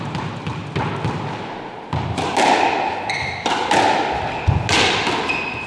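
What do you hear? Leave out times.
Squash rally.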